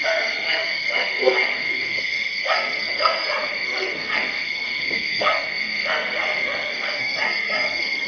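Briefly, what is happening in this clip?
Eighteen-day-old puppies nursing from their mother: many short, soft grunts and suckling noises.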